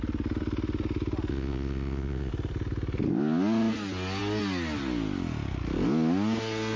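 Dirt bike engine running steadily at low revs, then revved up and back down twice over the last four seconds.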